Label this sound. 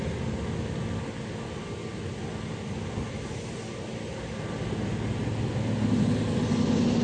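engine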